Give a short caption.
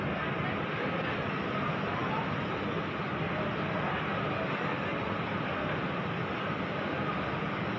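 Steady, unbroken machine noise of a garment factory's ironing floor, with indistinct voices of workers in the background.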